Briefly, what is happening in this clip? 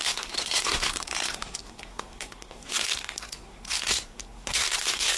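Small plastic zip-lock bags of diamond painting drills crinkling and rustling as they are shuffled by hand.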